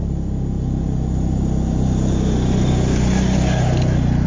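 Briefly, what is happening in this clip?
Arctic Cat Alterra 400 ATV engine running as it rides along a forest trail, the pitch rising and falling with the throttle in places. The engine sound changes abruptly several times where separate shots are joined.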